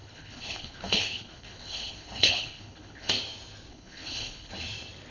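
A spoon stirring peanuts through hot salt in a wok as they dry-roast: the nuts and salt grains scrape and rattle against the pan. The spoon knocks sharply against the pan about three times.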